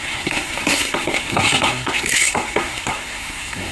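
Cardboard box flaps being pulled open and handled by hand: a quick series of sharp cardboard rustles, scrapes and clicks, thickest through the middle.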